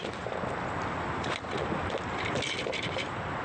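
Irregular sharp knocks and slaps of a bowfin flopping on the wooden dock boards.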